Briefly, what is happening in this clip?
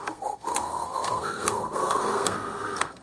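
Hand-worked clicks and rattles of a Husqvarna 142 chainsaw's throttle and choke linkage being tried out on a newly fitted carburetor.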